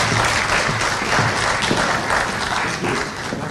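Audience applauding, the clapping thinning out and dying away toward the end.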